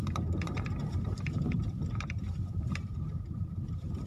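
Car driving over a rough, stony dirt track, heard from inside the cabin: a steady low rumble of engine and tyres with scattered sharp knocks and rattles.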